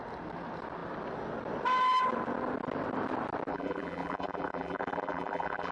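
A single short car horn toot of about half a second, about two seconds in, over steady road and wind noise from riding in traffic.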